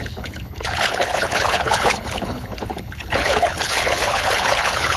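Soapy water sloshing and splashing in a tub as a hand scrubs a plastic toy mask under the surface, in two spells of about two seconds each.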